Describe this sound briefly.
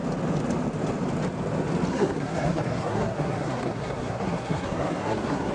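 Four-wheel-drive vehicle driving on a rough, corrugated sand track, heard from inside the cabin: steady engine and tyre noise with occasional knocks and rattles.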